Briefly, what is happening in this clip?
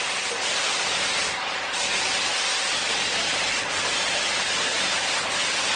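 Compressed-air paint spray gun hissing steadily as it sprays clear coat, with two short dips in the hiss along the way.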